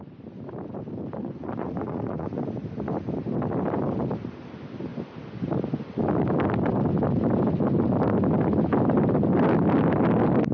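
Wind buffeting the microphone outdoors, in uneven gusts. It fades in at the start, grows stronger about halfway through, and dips briefly near the end.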